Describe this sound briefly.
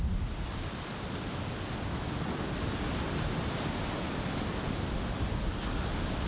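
Ocean surf breaking and washing ashore in a steady rush, with wind buffeting the microphone at times.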